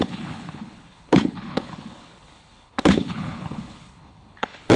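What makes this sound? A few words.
firework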